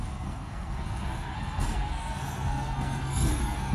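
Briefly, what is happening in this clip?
Redhen diesel railcar pulling slowly into a station, its engine running with a steady low tone that grows louder as it draws close.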